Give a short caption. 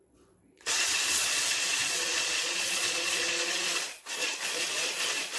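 Small electric blade coffee grinder running loud, grinding Glass Gem corn kernels into cornmeal. It runs in three pulses.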